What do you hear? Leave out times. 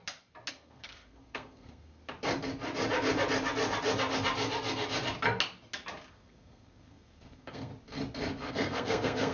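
An old Japanese pull saw with broken teeth cutting through the ends of wooden Windsor chair spindles in fast, even strokes.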